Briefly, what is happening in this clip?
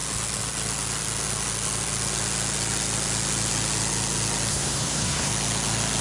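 Mobile pressure washer running steadily: the hiss of the high-pressure jet striking concrete over the steady drone of its 13 hp Honda petrol engine driving the pump.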